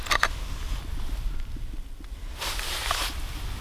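Wind buffeting the microphone, a steady low rumble, with a few sharp clicks in the first half second and a short hiss about three seconds in.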